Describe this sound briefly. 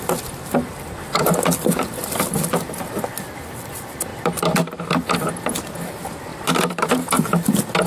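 Irregular rapid tapping and clicking of live prawns and fish flipping against a plastic crate, in clusters with brief lulls.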